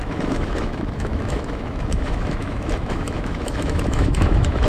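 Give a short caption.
Wind rumbling on the microphone and a rapid rattling clatter while an electric scooter is ridden over rough ground.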